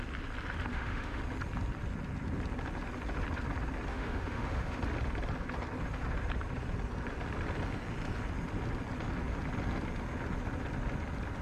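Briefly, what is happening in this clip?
Electric mountain bike riding along a hard-packed dirt trail: a steady rush of knobby tyres rolling over dirt and gravel, mixed with wind rumble on the camera microphone.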